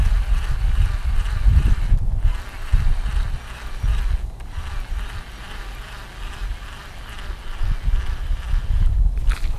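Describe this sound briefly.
Footsteps on grass and handling noise from a baitcasting rod and reel, under a steady low rumble.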